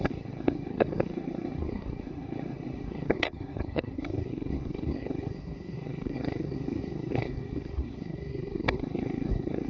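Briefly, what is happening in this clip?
Enduro dirt bike engine running and revving up and down over rough ground, with frequent clattering knocks from the bike.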